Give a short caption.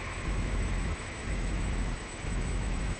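Small crawler bulldozer's engine running steadily, under a steady hiss.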